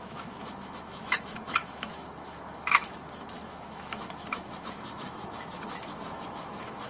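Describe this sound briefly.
Scattered sharp clicks and knocks over a faint steady hiss.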